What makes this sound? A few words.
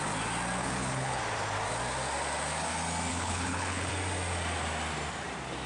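bus engine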